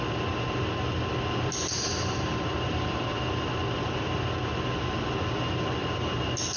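Two sharp clicks about five seconds apart, typical of a dog-training clicker marking the moment the dog gets a shaped behaviour right. Under them runs a steady mechanical hum.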